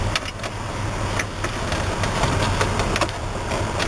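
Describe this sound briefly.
Scattered clicks and knocks of a 7 mm socket and ratchet working out the screws of the plastic panel under the steering wheel. A steady low hum runs underneath.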